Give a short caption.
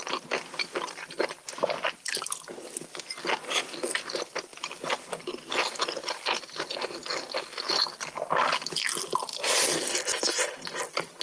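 Close-miked eating of raw seafood: continuous wet chewing and crunching, with many sharp irregular crackles.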